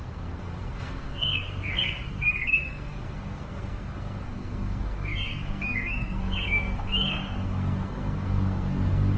Robin singing on a quiet street.